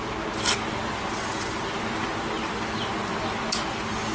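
Two short, sharp cracks about three seconds apart, from Burmese grape fruits being cracked open by hand, over a steady low hum.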